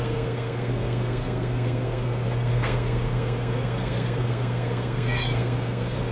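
Steady low machine hum, with a few light metallic clinks of tools and parts being handled inside the machine enclosure.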